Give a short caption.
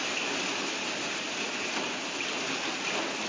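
Heavy hail, many stones the size of table-tennis balls, falling densely with rain onto a petrol station's sheet-metal canopy roof and the paving: a loud, steady, unbroken din of countless strikes.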